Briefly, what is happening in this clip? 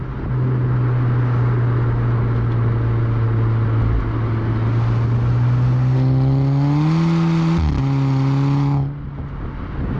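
Exhaust note of a MK6 Volkswagen Golf R, its turbocharged 2.0-litre four-cylinder running an APR Stage 2+ tune, heard close to the tailpipe while driving.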